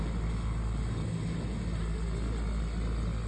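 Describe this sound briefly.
Three motorcycle engines running together inside a steel-mesh Globe of Death, a loud, steady drone with no breaks.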